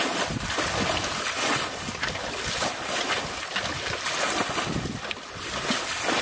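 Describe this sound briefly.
Muddy water splashing and sloshing as buckets are dipped into a shallow channel and flung out over the bank again and again: bailing the channel dry to get at the fish.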